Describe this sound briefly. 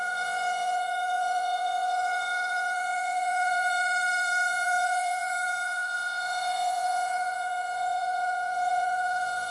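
Federal Signal 2001-SRNB rotating electromechanical warning siren sounding its steady alert tone in a one-minute test. The single pitch holds steady while the loudness swells and fades as the horn turns.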